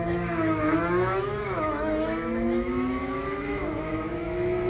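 Porsche sports car engine running hard on the test track, its pitch sliding down and up, with a sudden drop in pitch about four seconds in.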